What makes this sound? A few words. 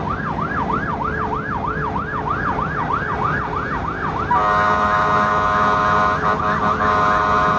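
siren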